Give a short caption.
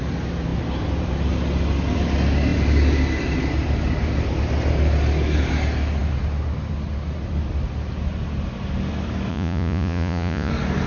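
A motor vehicle's engine running at a steady idle, a continuous low rumble.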